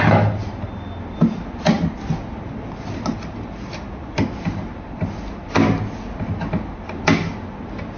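Irregular clicks and knocks of a screwdriver working the screws of an induction cooker's display circuit board, with the plastic top casing being handled. The loudest clatter comes right at the start, followed by single sharp clicks every second or so.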